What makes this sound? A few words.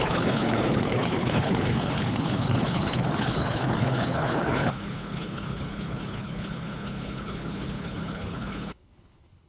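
gunfire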